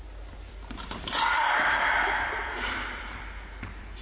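Loaded 130 kg barbell lifted off the hooks of squat stands: a few sharp clicks, then a metallic clank and plate rattle about a second in that rings out in the large hall and fades over a second or two, over a steady low hum.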